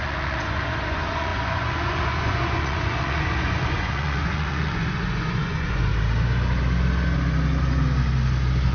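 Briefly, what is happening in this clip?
4x4 vehicle engine running under load on an off-road trail, its pitch shifting up and down as the throttle changes.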